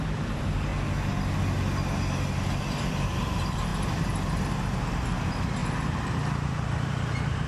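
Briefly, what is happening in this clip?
Mitsubishi Fuso truck's diesel engine running as the truck creeps slowly forward.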